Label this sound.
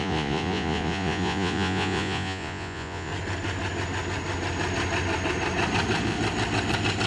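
diesel locomotive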